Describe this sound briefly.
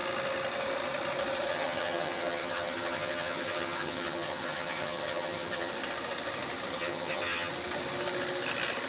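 Electric hoist motor with an electromagnetic disc brake, running with a steady high whine on test after a brake-lining replacement.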